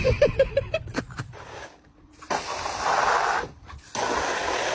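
A small dog gives a quick run of about six short, pitched yips. Then a garden-hose spray nozzle hisses twice, each burst about a second long, as its jet hits an empty plastic kiddie pool.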